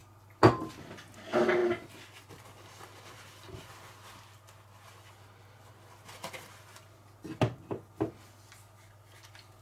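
Workbench handling noises: knocks and clicks as a small drill motor, a spray can and a paper towel are picked up, moved and set down. The loudest is a sharp click about half a second in, followed by a short rustle a second later and a few lighter knocks near the end.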